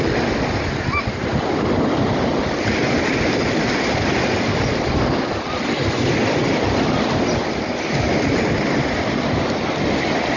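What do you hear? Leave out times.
Small waves washing onto a sandy shore, the surf rising and falling in slow swells.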